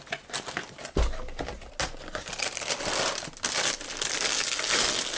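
Cereal box being opened, its cardboard flaps torn open and the plastic inner bag crinkling as it is pulled open. There is a thump about a second in, then several seconds of dense rustling and crackling.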